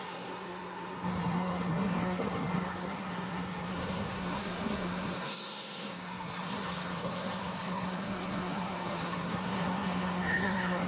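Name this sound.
commuter train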